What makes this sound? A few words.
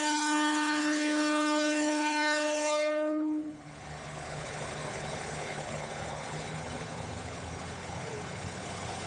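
diesel railcar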